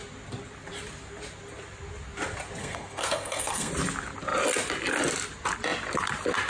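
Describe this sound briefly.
Metal parts of a small aluminium gearbox and tools clinking and knocking on a workbench as they are handled and set down.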